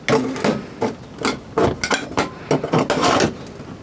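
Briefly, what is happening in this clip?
Screwdriver prying the small metal shield off a smart meter communications module's circuit board: irregular metallic clicks, taps and short scrapes.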